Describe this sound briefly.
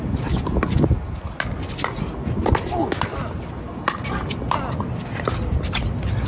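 Pickleball rally.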